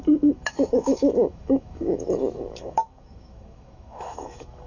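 Indistinct talking, then a sharp click about three seconds in and a brief slurp as a child drinks the last of her champorado (chocolate rice porridge) from a plastic bowl.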